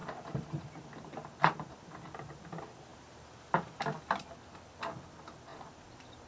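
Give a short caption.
Fishing tackle being handled and set down on a boat's console: scattered clicks, taps and light knocks of small hard plastic and metal pieces.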